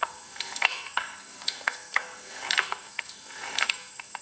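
Oil pumps of an American Pacemaker lathe apron worked by hand through the handwheel shaft: uneven metallic clicking, about three clicks a second, from the rocker arms, springs and plungers, with a few short rasps between them. The pumps are working, lifting oil from the apron sump.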